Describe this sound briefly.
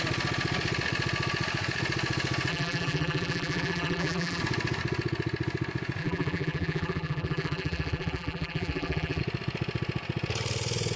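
Mini bike's small gas engine running under throttle while being ridden.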